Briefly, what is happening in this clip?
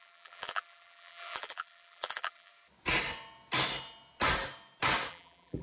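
Ball-peen hammer striking the plunger of a C-frame dimpling tool to dimple a rivet hole in an aluminium aircraft skin.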